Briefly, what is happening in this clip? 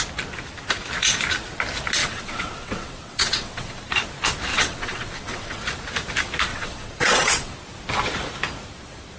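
Irregular small clicks and taps of bolts, nuts and metal parts being fitted by hand to a battery fuse holder and its bracket.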